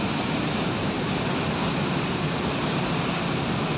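Turbulent floodwater rushing downstream in a steady, even wash of noise: the flood discharge released from a full reservoir.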